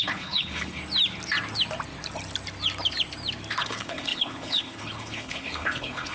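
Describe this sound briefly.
Ducklings peeping.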